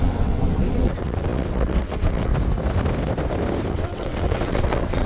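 Wind buffeting the microphone over the low, steady rumble of a car driving, with a few faint knocks and ticks.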